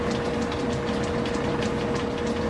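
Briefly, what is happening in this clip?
A shoe finishing machine's spinning wheel runs against a shoe's sole edge with a steady hum and one held tone.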